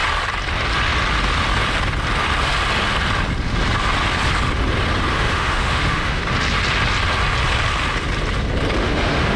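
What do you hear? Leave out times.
Steady wind rushing over the camera microphone, with skis sliding and scraping on groomed snow during a fast downhill run.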